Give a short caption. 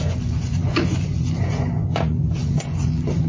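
Scattered light clicks and knocks of metal suspension parts and tools being handled as a car's rear trailing arm is worked into position for its mounting bolt.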